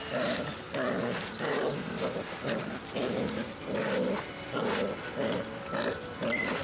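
Two five-week-old puppies growling in short bursts, about one to two a second, as they bite and tug on a puppy tug in their first bitework.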